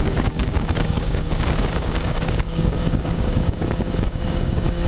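Triumph Daytona 675R's three-cylinder engine running at steady, moderate revs while the bike cruises, as during its break-in, with wind buffeting the microphone.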